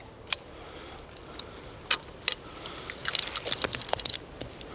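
Chiappa Rhino .357 Magnum revolver being handled: a few separate sharp clicks, then, about three seconds in, a quick run of clicks and light metallic clinks as the cylinder is swung open and the spent brass cases are ejected.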